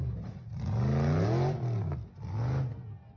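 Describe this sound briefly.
Rock bouncer buggy's engine revving hard in three rising-and-falling bursts as it claws up a steep dirt hill.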